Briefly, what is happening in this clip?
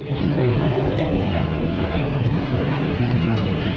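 Fish deep-frying in a large pan of oil over a wood fire: a steady sizzle with a few short crackles. Underneath are a low, constant rumble and background voices.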